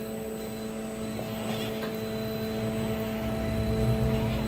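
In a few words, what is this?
RC car motor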